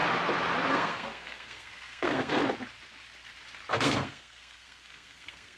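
Heavy rain hissing down, which cuts off abruptly about a second in; then two loud thumps about a second and a half apart, the second one the sharper.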